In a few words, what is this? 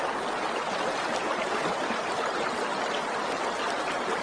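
river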